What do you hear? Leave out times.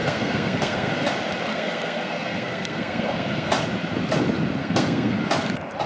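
Suburban electric multiple-unit train passing close by.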